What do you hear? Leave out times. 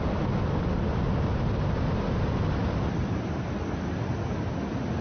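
Whitewater rapids of the Petrohué River rushing over rocks: a loud, steady roar of water.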